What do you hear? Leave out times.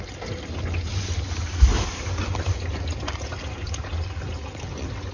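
Water from a garden hose spraying onto the outside of an Infiniti G37 coupe's door and roof, heard from inside the cabin.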